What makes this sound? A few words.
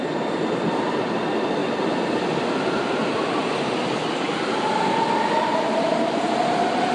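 subway train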